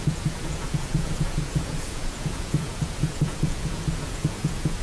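Felt-tip marker writing on paper: a quick, irregular run of short, low, muffled rubbing strokes over a steady low background hum.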